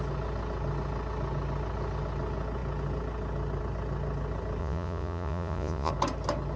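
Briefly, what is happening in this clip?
A diesel engine idling steadily, with a few sharp metal clinks from hitch and hose work at the back of a tractor.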